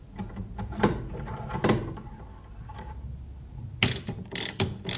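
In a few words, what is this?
plumbing tools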